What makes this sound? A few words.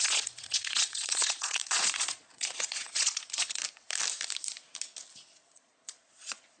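pack wrapper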